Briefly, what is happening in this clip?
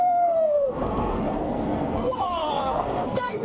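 On-ride audio of a B&M inverted roller coaster: a long held yell as the train goes over the top.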